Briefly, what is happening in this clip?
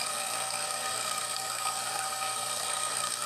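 Refrigeration vacuum pump running steadily while it evacuates an HVAC system at a deep vacuum of about 475 microns, an even mechanical drone with several steady tones.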